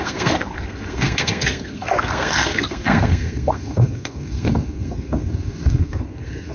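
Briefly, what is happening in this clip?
Paddle strokes in the water beside a wooden canoe.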